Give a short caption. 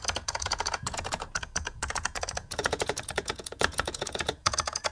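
Rapid typing on a Razer Huntsman Elite keyboard with Razer's clicky optical (purple) switches.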